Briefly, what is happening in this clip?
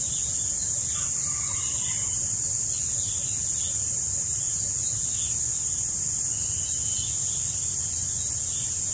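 Steady, high-pitched drone of an insect chorus, with faint short chirps repeating through it.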